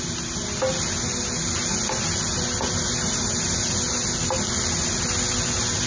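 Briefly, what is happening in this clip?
Vegetables and pork sizzling in a hot wok as they are stir-fried, over a steady hum.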